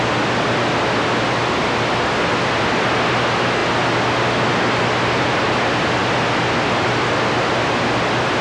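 CB radio receiver on channel 28 giving out steady static hiss, with no station coming through. A low steady hum runs under the hiss.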